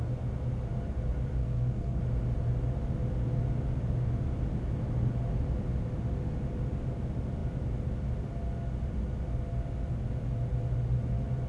Soundscapes > Indoors
Ambiance - Bunker (Roomtone) - Loop.